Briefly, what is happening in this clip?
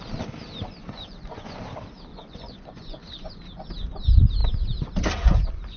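A steel shovel scraping soil out of a metal wheelbarrow and dumping it, a dozen or so separate scrapes and knocks.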